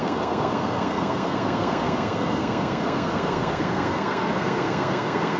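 Mountain stream running steadily over rocks close by. Near the end a short splash comes as a hand lets a cutthroat trout go in the water.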